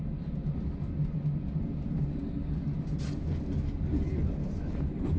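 1960 Class 115 diesel-mechanical multiple unit running along the line, heard from the driver's cab: a steady low engine drone with wheel-on-rail noise, and a sharp click about three seconds in and another near five seconds.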